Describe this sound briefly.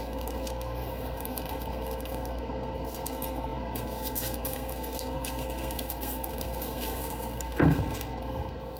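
Plastic cling wrap crinkling and rustling as it is handled and peeled off a plate of dough.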